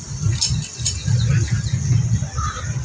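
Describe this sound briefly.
Passenger train running through a station without stopping, heard from an open coach doorway: a steady low rumble of the moving coach with wind buffeting the microphone, over a steady high hiss.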